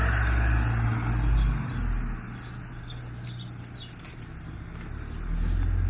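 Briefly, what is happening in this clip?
A car drives by on the road.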